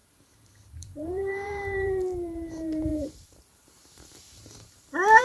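Two tomcats yowling at each other in a standoff. One long, drawn-out yowl is held low and sags slightly in pitch. Near the end a second yowl starts, rising in pitch.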